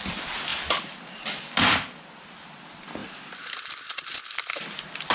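A single thump a little under one and a half seconds in, then the crinkle and rustle of a plastic courier satchel being slit and torn open with a blade, with a sharp click near the end.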